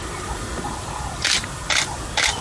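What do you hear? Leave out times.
Camera shutters clicking.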